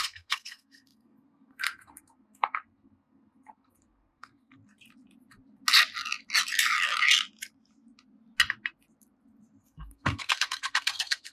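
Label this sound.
knife cutting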